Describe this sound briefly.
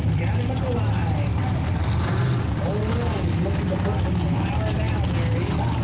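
A heavy engine idling steadily with a low, constant rumble, with faint voices talking over it.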